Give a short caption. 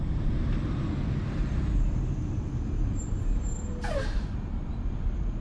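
Loaded log trucks with multi-axle log trailers passing close by: heavy diesel engines running and tyres rolling on the road.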